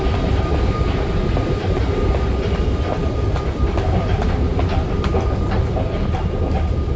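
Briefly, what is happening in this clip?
Underground train rumbling in the station.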